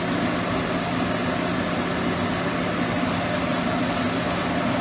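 Steady fan-like hum and hiss with no change, with a few faint soft taps as a wooden spatula stirs prawn masala in a steel pot.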